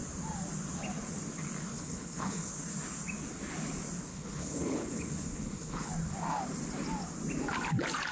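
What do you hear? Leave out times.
Outdoor natural ambience: faint short bird chirps over a steady high hiss.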